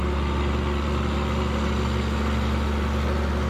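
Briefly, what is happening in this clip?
Case 2294 tractor's six-cylinder turbo diesel and a self-propelled forage harvester running together under load while chopping maize into a forage wagon, a steady heavy diesel drone.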